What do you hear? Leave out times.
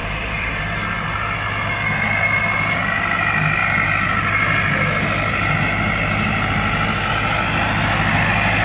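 Massey Ferguson tractor engine running steadily as it pulls a plow through orchard soil to turn up potatoes.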